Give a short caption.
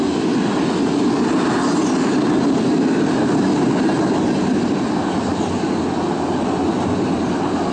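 Norfolk Southern freight train rolling past at track side: a steady, loud rumble of steel wheels on rail.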